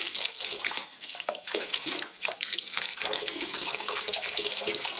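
Water pouring in a steady stream into a glass jar and spilling over into a plastic tub, splashing, with two short dips about one and two seconds in.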